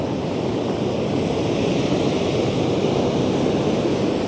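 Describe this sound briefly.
Atlantic surf washing onto a sandy beach.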